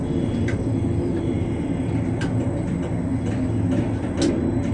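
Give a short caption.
Steady low engine rumble with a few faint sharp clicks.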